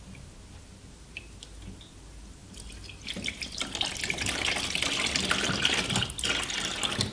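Water running out of a valve on a copper pipe. It starts about three seconds in and stops abruptly shortly before the end. A few light clicks from handling the fitting come before it.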